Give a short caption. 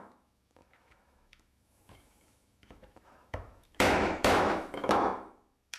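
Hammer blows on a wooden block, driving steel T-nuts into the wooden speaker cabinet panel.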